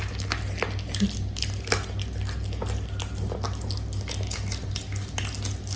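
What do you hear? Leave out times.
Miniature dachshund chewing and crunching its food, a run of small irregular crunches and clicks, over a steady low hum.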